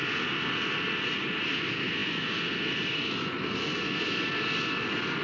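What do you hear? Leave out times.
Jet airliner's turbine engines running steadily: a constant high whine over a low rumble, unchanging throughout.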